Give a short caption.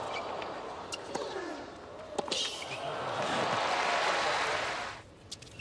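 A tennis rally on a hard court.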